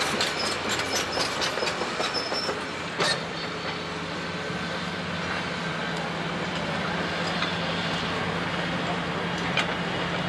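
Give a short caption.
Diesel engine of a tracked excavator running steadily.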